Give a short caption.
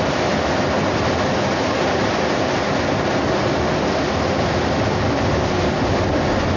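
Steady rushing noise inside a Hino Selega HD coach driving through heavy rain: tyres on the flooded road and rain on the bus, with a low engine rumble underneath. It holds even throughout.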